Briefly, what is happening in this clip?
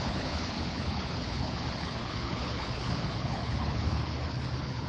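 Steady rushing outdoor street noise: wind on the microphone mixed with a low traffic rumble.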